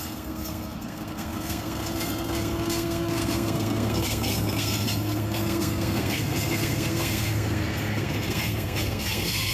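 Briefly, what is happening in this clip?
Tasrail TR class diesel-electric freight locomotive approaching and passing.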